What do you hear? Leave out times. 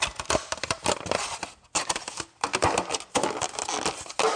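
Plastic food container lid being opened and closed again and again.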